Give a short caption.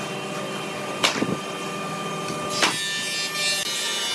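Woodworking shop noise: a steady hum of running machinery, with a few sharp wooden knocks as the heavy frame pieces of a door are fitted together.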